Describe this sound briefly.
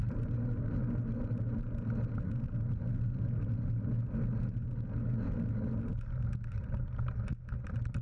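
Mountain bike riding over dirt forest trail, heard through a GoPro Hero3 Black's housing.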